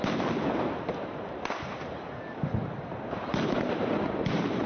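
Firecrackers going off: a continuous crackle of small pops with separate sharp bangs every second or so, two in quick succession a little past three seconds in.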